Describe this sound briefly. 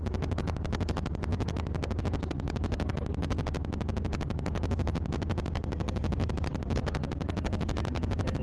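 Boat engine running steadily: a loud low drone with a fast, even chugging.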